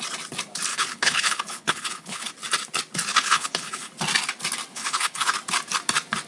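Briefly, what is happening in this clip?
Ulekan pestle grinding and crushing fried chilies, shallots and garlic with salt and sugar in a cobek mortar: repeated scraping, crunching strokes as the sambal is pounded down.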